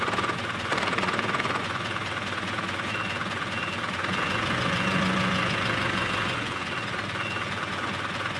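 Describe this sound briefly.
Isuzu 4HL1 four-cylinder diesel engine running.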